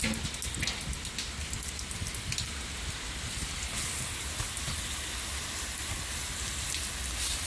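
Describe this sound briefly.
Water jets from a Reaper Raptor water-fed pole brush spraying onto window glass and running off, a steady hiss with scattered drips and clicks.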